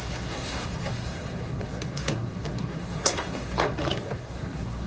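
Light clicks and taps of plastic acrylic paint tubes being handled and set down on a wooden tabletop, with two louder knocks a little past the middle.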